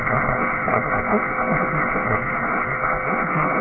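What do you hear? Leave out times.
Shelled corn pouring through a metal grate: a steady rushing hiss over a low machinery hum.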